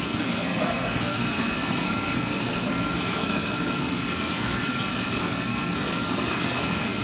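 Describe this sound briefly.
CNC oscillating-knife cutting machine running while it cuts corrugated cardboard: a loud, steady drone with a constant high whine above it.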